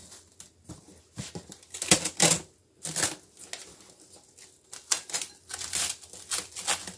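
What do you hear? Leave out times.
Plastic cling film crinkling and crackling in irregular bursts as it is pulled from its box and pressed down over the rim of a glass bowl.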